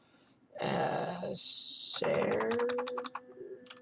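Computer keyboard keys tapped in quick succession, backspacing a misspelled word. A muttered voice with a hiss comes about a second in, then a held hum under the first taps.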